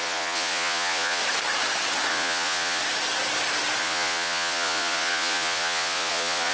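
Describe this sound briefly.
Steady outdoor hiss with faint, distant voices talking.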